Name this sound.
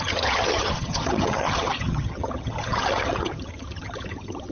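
water splashing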